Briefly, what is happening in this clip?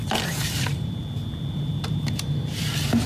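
A plastic zip-top bag crinkling and a metal scoopula scraping and tapping in short scattered bursts as baking soda is scooped from a plastic jar into the bag, over a steady low hum.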